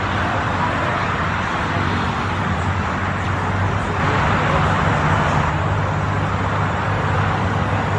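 Steady background noise: a low hum under an even hiss, swelling slightly about halfway through, with no distinct calls or knocks.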